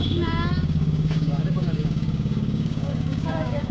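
A small engine running steadily nearby, a low, even, pulsing hum, with faint voices in the background.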